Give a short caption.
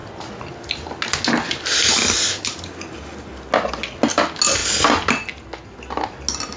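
Chopsticks, kitchen scissors and tableware clicking and clinking against bowls and plates, with a couple of longer hissing slurps of noodles.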